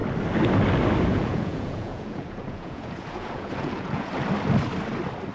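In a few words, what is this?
water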